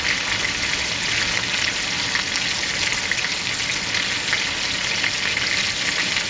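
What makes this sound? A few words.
frying fish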